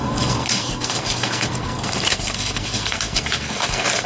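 Paper rustling and crinkling as hands pick up and handle a folded instruction sheet: irregular small crackles and clicks, busier near the end.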